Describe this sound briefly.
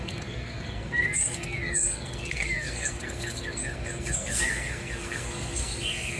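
Small songbirds chirping and calling, with many quick descending chirps and a few rapid trills, over a steady low hum and background rumble.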